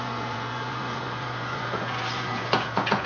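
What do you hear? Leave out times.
Electric juicer running with a steady motor hum, with irregular crunching and crackling as leafy greens are pushed down its chute and shredded.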